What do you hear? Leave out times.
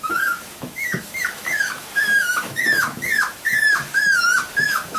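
Six-week-old Cocker Spaniel puppy whining.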